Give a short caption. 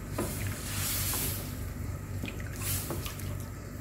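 Wooden spatula stirring fish pieces in watery soup in a metal wok: liquid swishing and sloshing, with a few short knocks of the spatula against the pan.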